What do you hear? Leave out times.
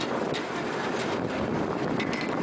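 Steam road locomotive running along pavement, heard from close behind: a steady rumble and rattle of wheels and running gear, with scattered sharp clicks and knocks.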